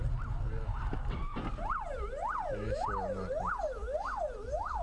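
Emergency-vehicle siren wailing in a fast, regular up-and-down yelp, a little under two sweeps a second. It is faint at first and becomes loud about one and a half seconds in, over a steady low rumble of engine and road noise.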